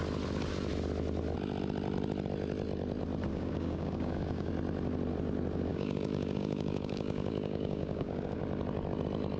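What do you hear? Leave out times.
Gas chainsaw running during the felling of a maple tree's trunk sections.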